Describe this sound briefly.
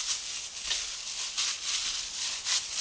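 Thin plastic bag worn over a hand crinkling and rustling in quick, uneven strokes as it kneads crumbly mashed-potato and flour gnocchi dough in a bowl.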